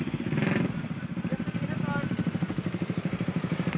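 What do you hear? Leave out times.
Motorcycle engine running while riding, a close, rapid, even pulse.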